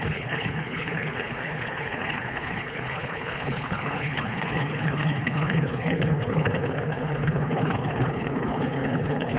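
Model railway train running along the track, heard close up from a camera riding on it: a steady rolling hum with irregular sharp clicks, more frequent from about four seconds in, as the wheels run over the rails.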